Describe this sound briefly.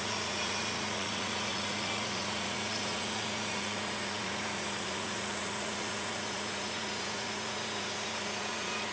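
Wood-Mizer portable band sawmill running steadily, its engine humming under a constant hiss as the band blade saws through a cherry log.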